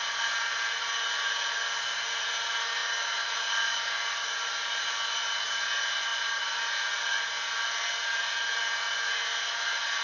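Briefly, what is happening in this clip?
Oil friction-test rig running: an electric motor spins a metal wheel against a metal test sample pressed on by a lever loaded with 1 kg, the contact lubricated with Eurol Sportbike 10W-40 oil at 100°C. A steady high-pitched whine over metal-on-metal scraping, unchanging throughout.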